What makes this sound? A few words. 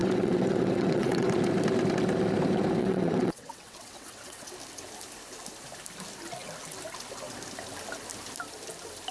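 boat engine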